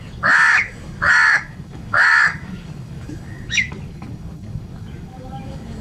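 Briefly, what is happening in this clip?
House crow cawing.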